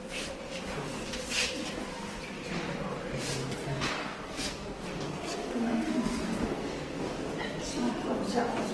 Fête des Morts
Cimetière du Père Lachaise - Paris
Chambre funéraire du colombarium en sous-sol
Paris, France